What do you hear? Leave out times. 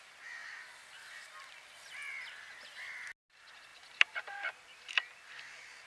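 Birds calling over and over in short curling calls.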